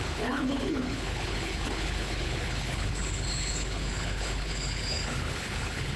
Gare Sncf Rez De Chausse, Rue de Bercy Galerie Diderot, Paris, France - SUBWAY : Gare de Lyon station
France métropolitaine, France, 19 June 2020, 08:30